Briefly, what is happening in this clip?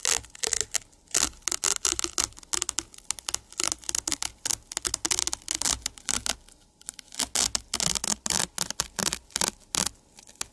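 Velcro hook-and-loop tape rasping against a Velcro pad, fibres catching and tearing loose in many short crackling strokes.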